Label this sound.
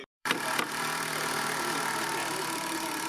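motor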